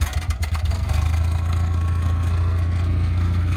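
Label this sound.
car engine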